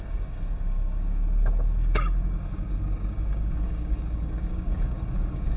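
Steady low rumble of road and engine noise inside a car cabin while driving. A brief sharp sound cuts through about two seconds in.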